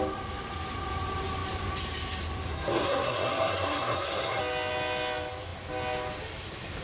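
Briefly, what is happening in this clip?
Union Pacific GE AC4400CW locomotives on a coal train sound their multi-note air horn in a series of blasts.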